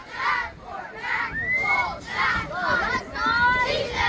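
A squad of middle-school cheerleaders shouting a cheer together, in short rhythmic bursts.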